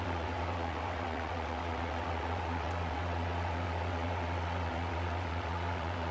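Bombardier Q400 in flight heard from inside the cockpit: its Pratt & Whitney PW150A turboprops and six-bladed propellers make a deep, steady hum under a constant hiss of airflow, with no change in pitch or level.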